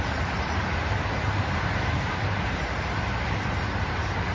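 Steady road traffic noise from cars on a busy multi-lane road, with a low hum underneath.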